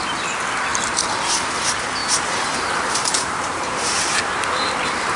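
Spawning roach stirring shallow lake water: a steady soft wash with scattered small splashes and ticks.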